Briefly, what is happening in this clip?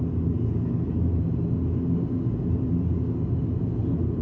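ATR twin-turboprop airliner's engines and propellers, heard from inside the cabin as a loud, steady drone with several low steady tones while the aircraft taxis.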